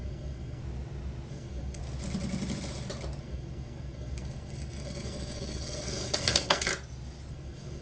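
Industrial sewing machine stitching a jacket in two short runs, about two seconds in and again from about four and a half seconds. The second run ends in a few sharp clacks, the loudest sounds here. A steady low hum runs underneath.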